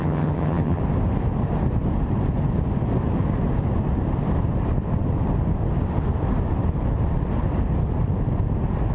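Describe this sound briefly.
Steady, loud wind rushing over a hang glider's frame-mounted camera microphone in flight, strongest in the low end.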